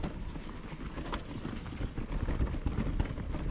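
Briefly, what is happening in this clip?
Mountain bike riding over a root-covered trail: a continuous rumble of tyres on the ground, broken by frequent knocks and rattles from the bike as it hits the roots.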